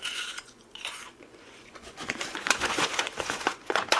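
Clear plastic bag of freeze-dried candy crinkling as it is handled, the crackling growing dense about halfway through, with faint crunching of freeze-dried candy being chewed before that.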